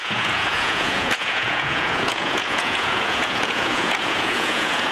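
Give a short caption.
Ice hockey rink during play: spectators' voices over the scrape of skates on the ice and the clacks of sticks and puck.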